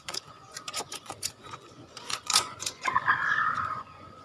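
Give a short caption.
Irregular sharp clicks and taps, some single and some in quick runs, over a faint steady whine.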